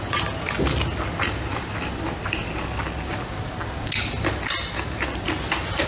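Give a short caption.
Chopsticks clicking and scraping against a ceramic bowl, with close-miked chewing and eating sounds.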